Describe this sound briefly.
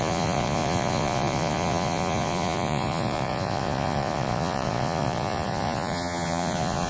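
Riccar R25S dual-motor upright vacuum running steadily in carpet mode, its suction motor and brush-roll motor both on, with a steady pitched whine over the airflow noise.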